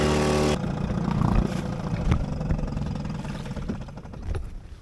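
Small boat outboard motor running steadily, cut off abruptly under a second in. Then uneven wind rumble on the microphone with scattered crunches on a stony beach, fading toward the end.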